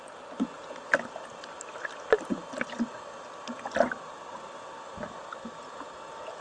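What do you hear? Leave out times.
Swimmers moving and kicking in the water, heard from below the surface by an underwater camera.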